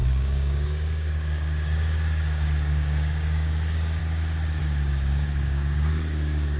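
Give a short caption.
Low engine drone from RC scale 4x4 off-road trucks driving, its pitch stepping and gliding up and down with the throttle.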